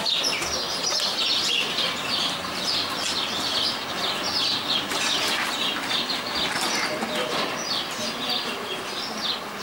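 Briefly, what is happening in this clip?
Small birds chirping: many short, high calls overlapping without a break.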